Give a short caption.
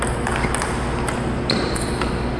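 Table tennis warm-up rally.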